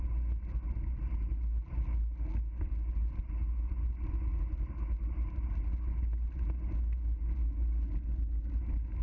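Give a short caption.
Heavy, steady wind rush on the microphone of a camera riding with a bicycle on a fast downhill, strongest in the deep low end, with a few brief rattles.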